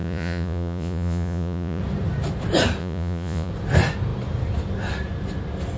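A man's two sharp, forceful exhales of exertion, about a second apart near the middle, as he does knee-hop jumps. A steady low hum runs underneath.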